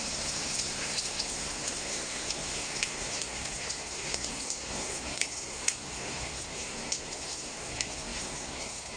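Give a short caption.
Steady rain falling on leafy plants, many separate drops ticking through a continuous patter.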